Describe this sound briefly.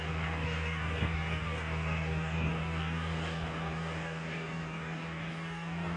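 Car engine droning at a steady pitch while driving, with tyre and wind noise, heard from inside the moving car.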